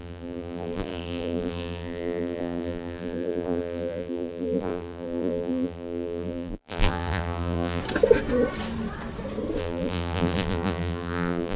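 Domestic pigeons cooing, with low overlapping coos throughout. About seven seconds in the sound cuts out for a moment and comes back with a brief loud burst.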